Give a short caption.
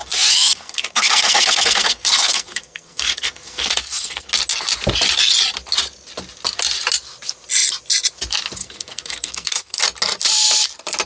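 Cordless drill-driver turning machine screws in several short runs, its motor whine rising and falling as the trigger is squeezed and eased. Between the runs come short clinks and knocks of screws and metal parts being handled.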